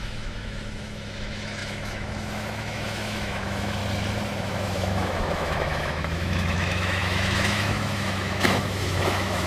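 Mercedes-Benz G-Class's twin-turbo V8 running steadily as the SUV wades through a muddy water crossing, with water sloshing and splashing around the wheels, the whole growing louder as it comes closer. A single sharp click about eight and a half seconds in.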